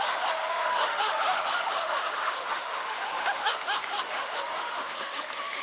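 A large studio audience laughing and clapping at a punchline, many voices laughing at once over steady applause that eases slightly toward the end.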